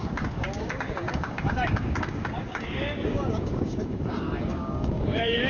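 Players' footsteps slapping and splashing on a rain-wet outdoor futsal court, a quick run of sharp steps, with shouted voices about halfway through and near the end.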